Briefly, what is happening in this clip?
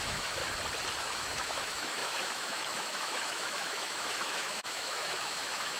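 Trout stream water running steadily, a soft even rush of flowing water. Two faint, steady high-pitched tones sit above it.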